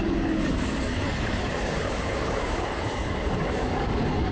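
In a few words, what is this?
train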